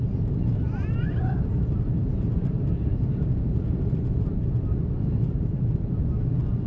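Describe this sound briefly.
Airliner cabin noise inside an Airbus A330-343: a loud, steady, low rumble of its Rolls-Royce Trent 700 engines and the airflow over the fuselage, heard from a window seat over the wing.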